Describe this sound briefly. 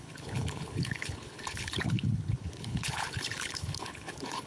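Thick wet mud sloshing, squelching and splashing in irregular bursts as hands and a plastic basket scoop through it.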